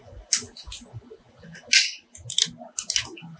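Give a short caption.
Sharp plastic clicks and snaps, about six at irregular intervals, as pneumatic tubes are released from Camozzi push-in air fittings on a CNC router spindle's air cylinder. Faint handling noise runs between them.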